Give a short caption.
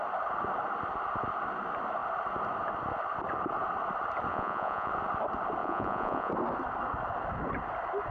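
Steady muffled rush of water heard through a camera's microphone held underwater, with a few small gurgles and pops.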